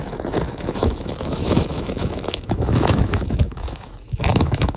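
Plastic packaging crinkling as it is handled, a dense run of crackles with a brief pause shortly before the end.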